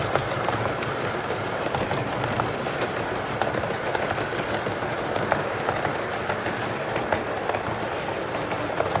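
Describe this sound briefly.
HO-scale model train running along the track.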